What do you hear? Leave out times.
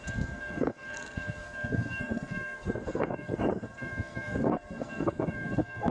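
Wind buffeting the microphone in gusts, with a steady high ringing tone underneath.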